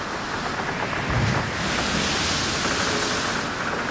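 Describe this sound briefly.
Waves breaking on a pebble beach, a steady rush of surf.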